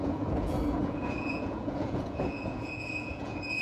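Electric passenger train running over curved track, its wheels squealing on the curve: a steady high squeal sets in about half a second in over the rumble of the wheels on the rails.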